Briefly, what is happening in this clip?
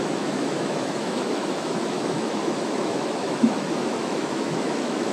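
Mountain stream rushing over rocks and small riffles, a steady, even rush of water.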